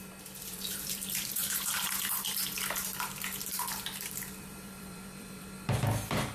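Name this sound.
pouring liquid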